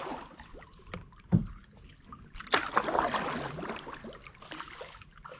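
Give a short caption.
Canoe paddle strokes in calm water.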